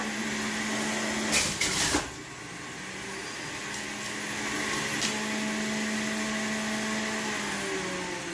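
An Oster centrifugal juicer's motor runs with a steady hum while produce is pushed down its feed chute, with a few sharp knocks about two seconds in. Near the end the motor's pitch falls as it slows.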